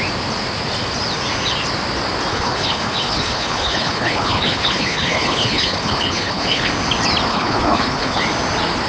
青蛙ㄚ 婆的家, 桃米里, Puli Township - Birds sound
Birds sound
Zoom H2n MS+XY
7 October 2015, 05:46